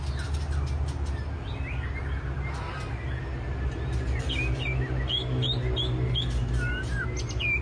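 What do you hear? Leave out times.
White-rumped shamas singing and calling.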